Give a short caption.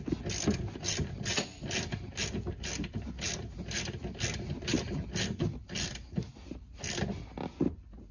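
Socket ratchet clicking in quick runs, with short pauses, as 13 mm nuts are run down onto a golf cart solenoid's terminal posts.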